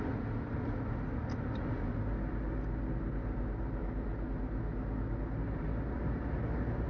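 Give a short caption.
Mercedes-Benz W124 car on the move: steady engine and tyre noise.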